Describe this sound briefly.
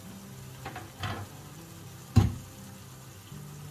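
Pork steaks sizzling as they fry in a pan, a steady hiss. Several sharp knocks and clatters cut through it.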